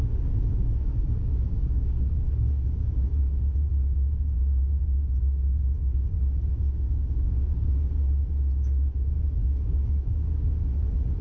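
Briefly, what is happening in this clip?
PESA Twist II 2010N low-floor tram running, heard from the driver's cab: a steady low rumble of the running gear on the rails.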